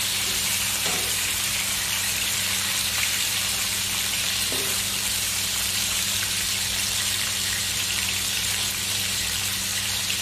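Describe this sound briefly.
Tilapia pieces shallow-frying in hot oil in a nonstick wok, a steady sizzle.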